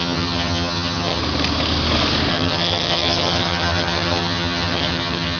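Steady hiss of rain and traffic on a wet road, with a low engine hum underneath. It swells for a couple of seconds near the middle as a van drives past on the wet road.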